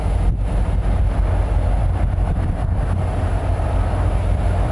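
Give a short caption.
EMD SD70ACe diesel-electric locomotive approaching and passing close by, its diesel engine giving a steady low rumble.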